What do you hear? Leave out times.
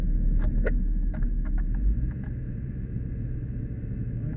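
Fire rescue truck's engine and road noise heard from inside the cab as it drives.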